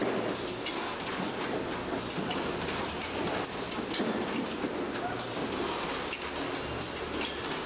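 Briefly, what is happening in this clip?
Packing-line machinery running, a Newtec 3009XL weigher and Ag-Pak Tiltousel rotary bagger: a steady, loud clatter full of quick clicks and knocks over a low hum.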